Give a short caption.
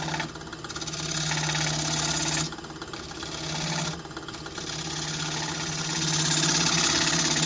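Wood lathe motor running with a cherry burl blank spinning.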